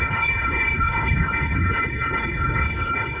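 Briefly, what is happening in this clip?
Amtrak Pacific Surfliner bilevel passenger train passing a grade crossing.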